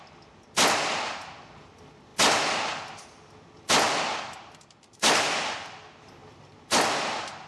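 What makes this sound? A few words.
pistol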